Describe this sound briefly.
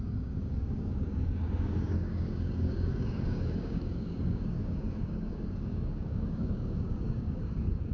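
Steady rumble of a motorcycle riding in traffic: engine, tyre and wind noise picked up by the bike-mounted camera's microphone.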